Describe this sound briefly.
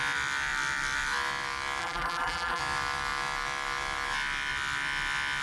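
A few sharp clicks.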